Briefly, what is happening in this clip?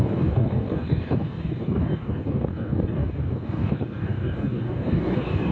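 Wind buffeting the microphone over the steady rumble of a moving vehicle on the road, with passing traffic.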